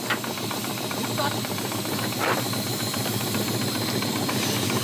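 A small engine on a wooden fishing boat running steadily under a constant hiss, with three short knocks about a third of a second, a second and a half, and two and a half seconds in.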